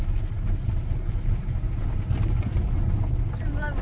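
Steady low engine and road rumble inside the cabin of a Volkswagen car being driven along a rough country road.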